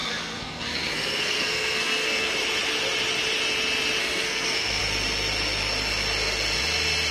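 Handheld electric drill drilling a hole through a motorcycle's plastic front fairing for the mirror wiring. The motor runs with a steady whine for about eight seconds, then slows and stops near the end.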